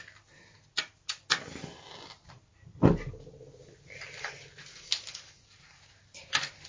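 Scattered light clicks and taps, a short scrape, and one louder dull knock about three seconds in, from hands handling a PT-1 primus stove and its metal case while priming its burner with alcohol.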